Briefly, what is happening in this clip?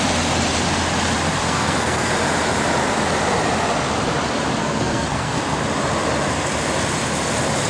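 Police cars driving slowly past one after another on a wet road.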